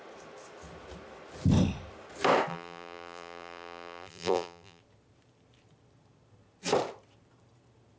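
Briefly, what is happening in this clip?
Chef's knife chopping through a pineapple onto a wooden cutting board.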